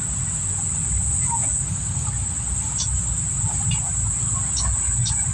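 Insects chirring in one steady, unbroken high-pitched tone, with a low rumble and a few faint clicks underneath.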